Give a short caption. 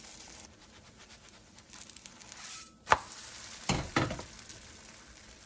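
A Ninja personal blender runs briefly on oat, yogurt and basil pesto pancake batter.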